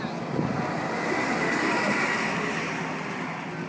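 A road vehicle passing by on the bridge, its noise swelling to a peak about halfway through and then fading, over faint crowd chatter.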